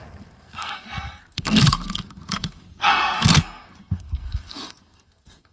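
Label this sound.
shotgun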